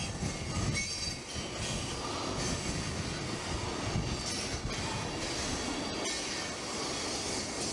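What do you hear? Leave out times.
Ethanol tank cars of a freight train rolling past: steady rumble and clatter of steel wheels on rail, with high wheel squeal coming and going.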